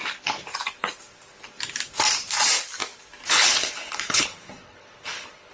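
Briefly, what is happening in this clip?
Panini sticker packet wrapper being torn open and crinkled by hand.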